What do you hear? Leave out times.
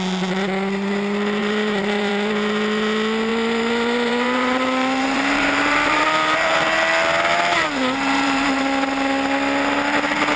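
Yamaha R1's inline-four engine pulling hard on track, heard onboard.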